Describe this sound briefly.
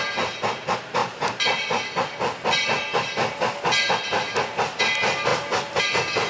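Tweetsie Railroad #12, a 1917 Baldwin 4-6-0 narrow-gauge steam locomotive, pulling away.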